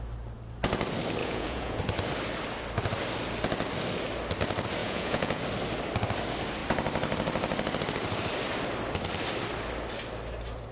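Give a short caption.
Many machine guns firing at once on a crowded range.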